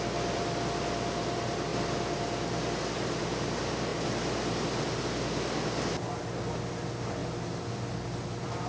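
Food-processing machinery running in a fish-paste factory: a steady whooshing noise with a low hum while a mixing bowl tips its paste into a trough. About six seconds in, the sound drops abruptly to a quieter, duller steady hum.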